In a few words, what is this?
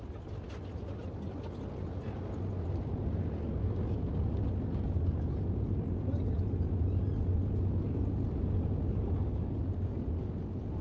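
traffic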